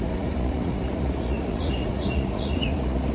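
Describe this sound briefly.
Duckling peeping.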